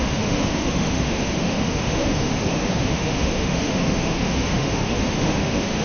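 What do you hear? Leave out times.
Waterfall and rapids in full rainy-season flood, water rushing and churning over rock in a steady, unbroken wash of noise, with a steady high hiss above it.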